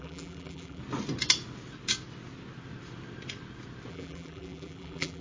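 Small screwdriver undoing the tiny screws that hold a laptop's fan and heatsink, giving a few faint, scattered metallic clicks and ticks.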